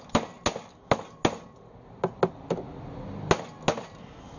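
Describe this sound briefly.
Claw hammer striking and breaking through an air fryer's plastic top casing.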